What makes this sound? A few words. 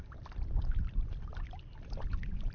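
water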